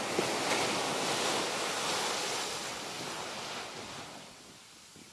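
Surf washing onto a sandy beach, with wind on the microphone. The rush is loudest at first, then dies down to a softer wash about two-thirds of the way in.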